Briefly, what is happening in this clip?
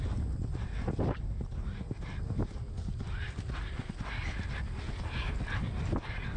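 A ridden horse's hoofbeats on grass turf at speed across a cross-country field, under a constant low rumble of wind on a helmet-mounted microphone.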